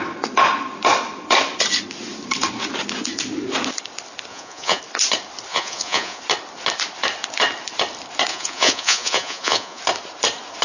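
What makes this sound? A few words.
axe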